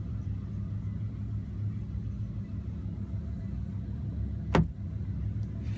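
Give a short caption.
Steady low idle rumble of the Lamborghini Huracán's 5.2-litre V10, heard inside the cabin.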